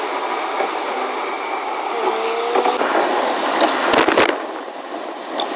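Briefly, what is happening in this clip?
Traffic and road noise heard from inside a moving car.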